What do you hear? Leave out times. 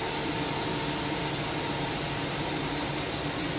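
SCR50M rotary screw air compressor running with a steady hum and hiss.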